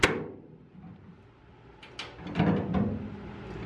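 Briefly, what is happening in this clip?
Tongue-and-groove pliers working the flared sheet-steel lip of a 2004 Ford F-150's bed rail to bend it back down: several sharp metallic clicks and knocks at irregular intervals.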